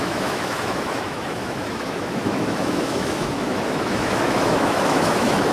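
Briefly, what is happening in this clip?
Ocean surf washing onto a rocky shore, rising and falling in slow swells, with wind gusting on the microphone.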